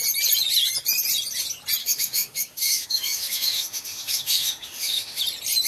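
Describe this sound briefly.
A flock of lovebirds chattering, many birds at once, giving a steady, high-pitched twittering.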